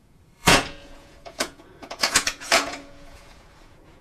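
Novritsch SSG10 spring-powered airsoft sniper rifle firing one shot, a single sharp crack, followed over the next two seconds by a click and then a quick run of clicks and clacks as the bolt is cycled to recock it.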